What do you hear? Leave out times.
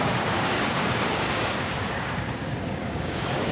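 Sea waves and wind.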